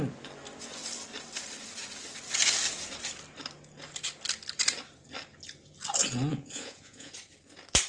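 A man eating: chewing and mouth noises with short hums, a brief rustle about two and a half seconds in, and one sharp snap near the end as a large kerupuk cracker is broken in two by hand.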